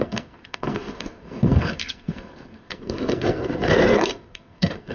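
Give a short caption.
A cardboard shipping box being handled and slid across a tabletop: scattered light knocks and rubbing.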